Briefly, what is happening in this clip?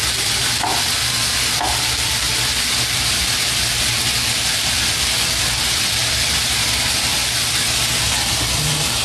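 Small-cut fajita meat with onions, cilantro and scallions frying in a pan on medium-high heat, a steady sizzle.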